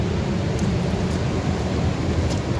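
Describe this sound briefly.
Steady rush of a shallow river, with water washing in and off a gold pan as it is dipped and tipped in the stream during the final wash-down of a pan of gravel and black sand, and a few faint light ticks.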